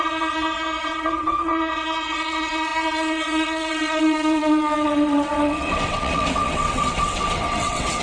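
Passenger train's horn sounding one long blast for about six seconds, its pitch dropping slightly near the end. Then the train runs past the level crossing with a loud steady rush of wheels on rails.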